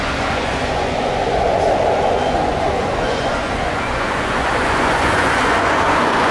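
Outdoor street ambience: a steady wash of noise that swells and then eases back about five and a half seconds in.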